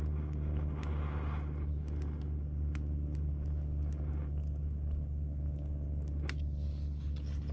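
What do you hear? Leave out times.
A motor running at a steady, unchanging pitch, with a few faint clicks over it.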